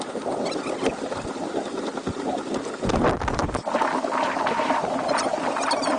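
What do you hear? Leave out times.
Water rushing and splashing along the hull of a small sailboat under sail.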